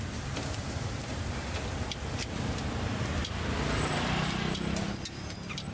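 Street traffic going by, a low rumble that swells about three and a half seconds in as a vehicle passes close, with scattered clicks and a thin high squeal near the end.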